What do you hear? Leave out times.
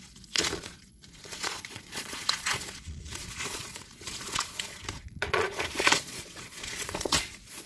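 Thin plastic shop bag crinkling and tearing as it is ripped off a cardboard box, in irregular rustles and sharp rips.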